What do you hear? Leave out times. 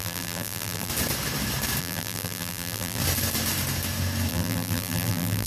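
Ground fountain firework (Phantom Fireworks Snowflake) spraying sparks with a steady rushing hiss, peppered with dense crackling.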